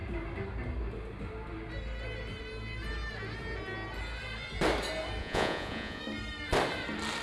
Shuntian Rd., 大甲區順天里 - temple fair
temple fair, Dajia Matsu Pilgrimage Procession, Fireworks and firecrackers
Dajia District, Taichung City, Taiwan